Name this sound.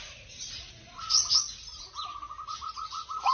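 zebra dove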